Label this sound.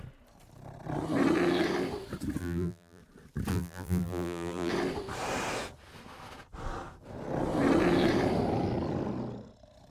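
bear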